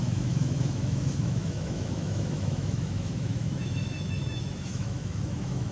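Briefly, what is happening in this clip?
Steady low outdoor rumble.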